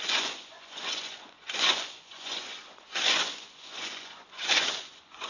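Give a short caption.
Hand scythe swishing through grass in steady mowing strokes.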